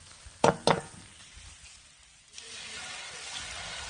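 Meat sizzling in a frying pan over a campfire grate while a nylon spatula stirs it, with two sharp knocks about a second in. The hiss then turns louder and denser as egg fries in hot oil.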